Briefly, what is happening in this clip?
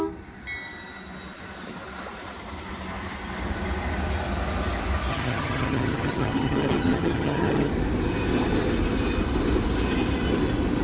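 Train air horn sounding a chord of several notes.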